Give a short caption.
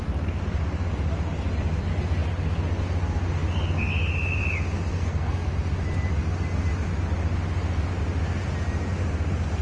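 Steady low drone of a boat engine with a fast rattling throb, heard from on board over choppy water.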